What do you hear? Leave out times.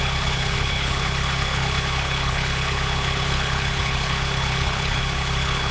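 Honda petrol-engine pressure washer running, spraying water at pressure through a gauge nozzle with a loud hiss over the engine.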